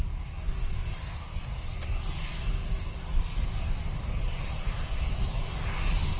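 An Airbus ACJ319's twin jet engines running at idle as the aircraft taxis toward the listener: a steady rumble with a hissing whine that swells and fades, growing a little louder toward the end.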